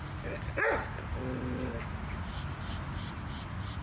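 A black Labrador yelps once, sharply and loudly, about a second in. A brief low whine follows.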